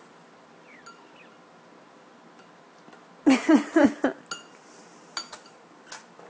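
A sun conure splashing and flapping in a ceramic bowl of water: one short, loud flurry of splashing about three and a half seconds in, followed by a few light clinks and drips against the bowl.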